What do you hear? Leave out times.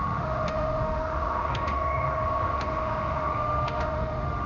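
Acer AGS-1224AHD hydraulic surface grinder running: a steady hum with several held whining tones and light clicks throughout.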